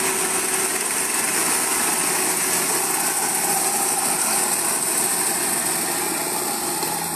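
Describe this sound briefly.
Kubota PRO588-IG combine harvester running steadily while harvesting rice, its engine and threshing machinery making a continuous mechanical drone with a hissing high end.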